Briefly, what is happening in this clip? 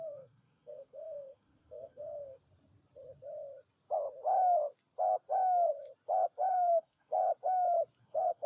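Spotted dove calling.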